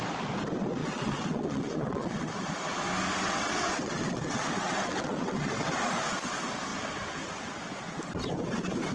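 Loud wind buffeting the microphone, mixed with the rush of a vehicle driving past on the road.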